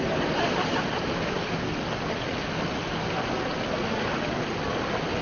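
Steady din of an indoor pool venue: a crowd's overlapping murmur blended into an even wash of noise, with no single voice standing out.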